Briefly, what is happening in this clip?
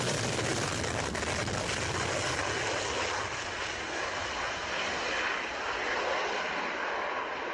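Jet noise from a Lockheed Martin F-22 Raptor's two afterburning turbofan engines as it passes low and climbs away on afterburner.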